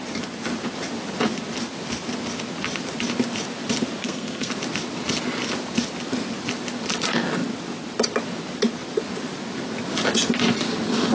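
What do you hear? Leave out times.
Scattered small clicks and taps of metal hand tools and plastic connectors being handled while bullet connectors are fitted to an RC speed controller's wires, with a few brief rustles.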